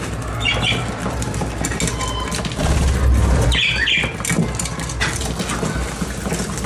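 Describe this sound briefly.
Budgerigars feeding, their beaks pecking and husking seed in light, scattered clicks, with two short chirps.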